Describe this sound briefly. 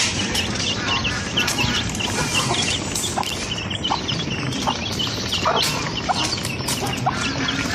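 A flock of desi chickens clucking as they feed on scattered grain: many short, overlapping clucks.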